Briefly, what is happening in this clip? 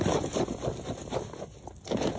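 Coarse bath salt and rice grains crunching and crackling as they trickle from a hand onto a heap: a dense run of tiny clicks with a few short breaks.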